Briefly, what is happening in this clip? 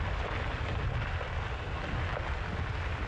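Truck tyres rolling over a dirt and gravel road, with a steady low rumble and wind buffeting a camera mounted low beside the front wheel.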